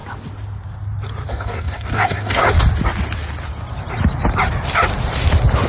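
A dog making a few brief vocal sounds while play-pouncing in dry grass, with a sharp thump a little after three and a half seconds in.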